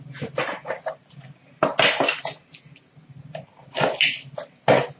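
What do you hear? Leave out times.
Packaging on a sealed trading-card box crackling and scraping as it is cut open by hand.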